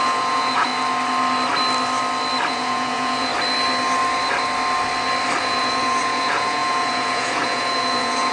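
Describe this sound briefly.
FDM 3D printer running a print: its stepper motors whine in steady tones that jump in pitch as the print head changes moves, over a steady hiss.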